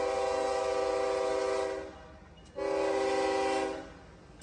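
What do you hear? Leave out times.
Norfolk Southern diesel freight locomotive sounding its multi-tone air horn in four blasts, long, long, short, long: the standard grade-crossing signal. The horn sounds over the low rumble of the approaching train.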